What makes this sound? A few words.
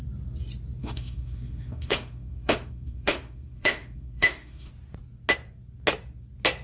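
mallet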